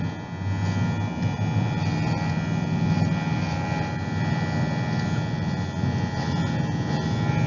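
Small electric hair clipper buzzing steadily as it is run through a dog's long curly coat.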